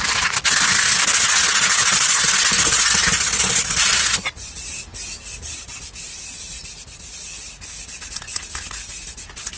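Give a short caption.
Rusty sheet-metal amplifier bracket being sanded by hand with sandpaper.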